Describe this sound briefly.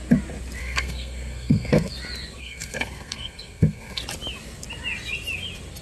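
Albendazole tablets being crushed to powder with a metal padlock on paper over wooden boards.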